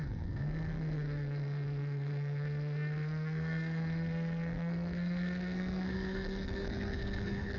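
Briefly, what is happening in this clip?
Two-stroke racing kart engine running hard, heard from on board; its pitch climbs steadily as the revs build.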